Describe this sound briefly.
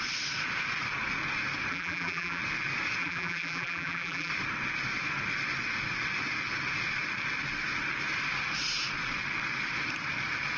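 Steady rush of wind and tyre-on-road noise from a road bike ridden at about 25 mph, heard on a camera mounted on the bike.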